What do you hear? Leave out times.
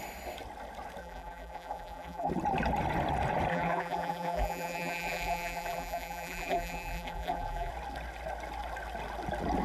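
Scuba diver breathing through a regulator underwater: a hiss on each inhale.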